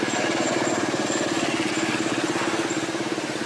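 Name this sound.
ambient noise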